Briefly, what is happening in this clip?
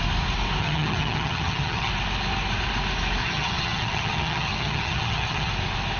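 Old lattice-boom crawler crane's engine running steadily at a low, even idle.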